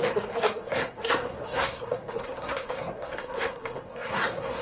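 A pen writing on an inflated latex balloon: a run of short rubbing strokes, about two to three a second.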